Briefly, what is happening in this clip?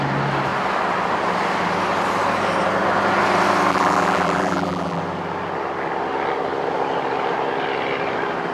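Road traffic passing.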